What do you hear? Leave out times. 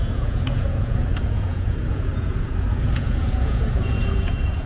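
Steady low rumble of street traffic.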